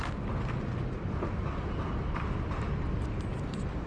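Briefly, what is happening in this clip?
Street traffic ambience: a steady low rumble of vehicles.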